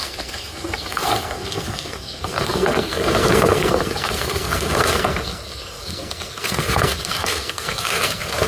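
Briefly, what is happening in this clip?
Outdoor sounds.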